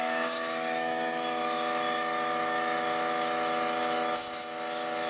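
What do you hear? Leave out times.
CNC router spindle running with a steady, many-toned whine while the bit mills a relief carving into wood.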